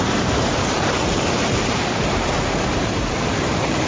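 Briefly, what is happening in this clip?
Pacific Ocean surf surging and churning through a narrow channel between coastal rocks, a steady rush of foaming water with no break.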